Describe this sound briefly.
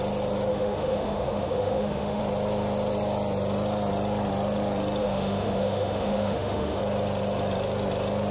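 Walk-behind rotary lawn mower's small petrol engine running at a steady, unchanging speed while it cuts grass.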